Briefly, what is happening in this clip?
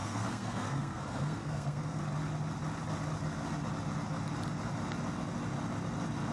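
A drag race car's engine running loudly and steadily in the pits, holding one engine speed throughout.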